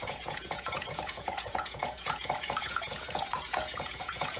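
Wire balloon whisk beating raw whole eggs in a mixing bowl, a rapid run of light clicks and taps as the wires strike the bowl's sides.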